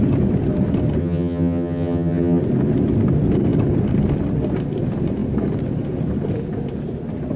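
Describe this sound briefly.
A vehicle's engine pulling steadily under load up a steep unpaved gravel road, heard from on board. Scattered short clicks and knocks from stones and rattles sound through it.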